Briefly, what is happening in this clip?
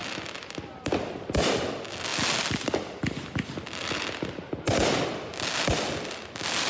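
Aerial fireworks going off in rapid succession.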